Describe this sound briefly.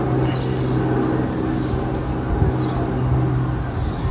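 A steady low motor hum, with a few short bird chirps over it.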